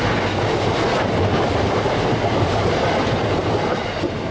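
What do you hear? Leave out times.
Train of bogie grain hopper wagons rolling past, steel wheels running over the rails.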